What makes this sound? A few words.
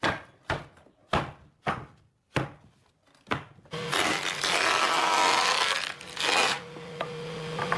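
jointer planer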